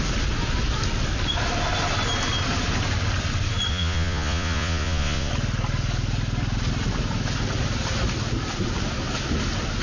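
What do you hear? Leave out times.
Traffic on a rain-soaked street: a steady rumble of passing vehicles and motorbikes under the constant hiss of heavy rain.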